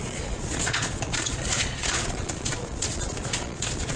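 A deck of affirmation cards being shuffled by hand: a run of soft, irregular card flicks.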